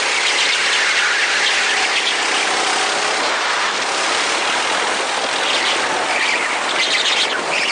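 Go-kart engines running on the track, their pitch rising and falling as the karts speed up and slow down, over a steady rush of noise.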